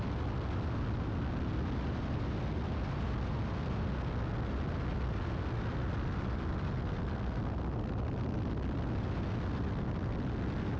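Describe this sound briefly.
Beechcraft Bonanza B35's six-cylinder piston engine and propeller running steadily in flight: a loud, unbroken drone, heaviest in the low range.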